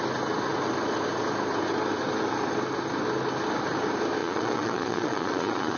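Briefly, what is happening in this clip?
The diesel engine of a 1971 Mercedes L508D tow truck idling steadily.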